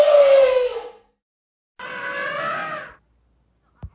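Elephant trumpeting twice: a loud, harsh call about a second long whose pitch slides slightly down, then a second, slightly quieter call starting about two seconds in.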